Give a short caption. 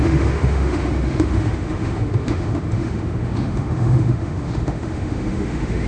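Street ambience on a wet day: a steady hum of traffic from nearby cars, with scattered light clicks over it.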